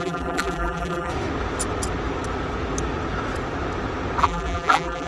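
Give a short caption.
Small steel lock parts of an antique muzzle-loading boot pistol clicking and clinking as the lock is reassembled by hand: scattered sharp clicks, in small clusters.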